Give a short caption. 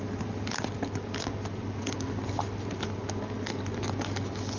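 Foil-backed gum wrapper crinkling and crackling as fingers fold and crease it, in irregular bursts with pauses between them.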